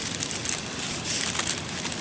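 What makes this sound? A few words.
hand handling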